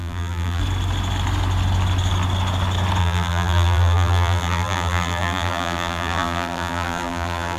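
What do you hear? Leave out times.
Accucraft Ruby live-steam locomotive running past with its train: a steady steam hiss over a low rumble.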